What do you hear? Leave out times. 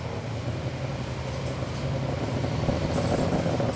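Cummins ISL9 diesel engine of a NABI 40-SFW transit bus running under way, heard on board as a steady low drone.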